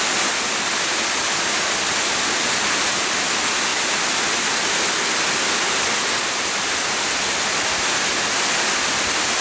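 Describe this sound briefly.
Waterfall pouring over a rock face: a steady, unbroken rush of falling water, mostly hiss with little bass.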